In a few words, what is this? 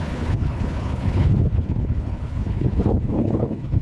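wind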